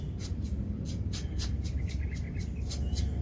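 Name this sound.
tool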